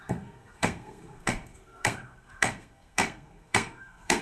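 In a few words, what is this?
hammer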